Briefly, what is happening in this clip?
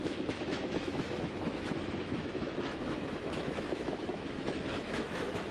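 Passenger cars of an excursion train rolling past at speed: a steady rumble of wheels on rail with a running clickety-clack of wheels over the rail joints.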